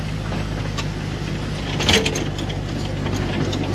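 Miniature railway train running, a steady low engine drone with the rumble of the carriages on the track, and a short clatter about two seconds in.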